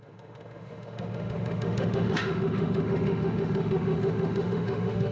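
Gasoline engine of a Chevy single-cab pickup idling through its cut-off exhaust, with a diesel exhaust tip held loosely over the pipe. The steady, deep idle grows louder over the first second, and there is one short knock about two and a half seconds in.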